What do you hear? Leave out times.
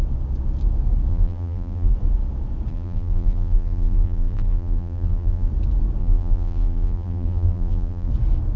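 Steady low rumble inside the cabin of a 2005 BMW 730d saloon on the move: road and tyre noise with its three-litre straight-six turbo-diesel running underneath.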